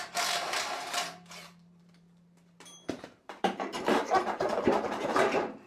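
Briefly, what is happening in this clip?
Ratchet wrench clicking in repeated bursts of strokes, loosening the exhaust manifold nuts.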